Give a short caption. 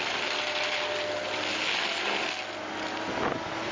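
AHWI SF1100 stump grinder head, driven by a 200 hp AHWI PW144 powerpack, running steadily and grinding a stump into the soil with a steady hiss of chips and dirt.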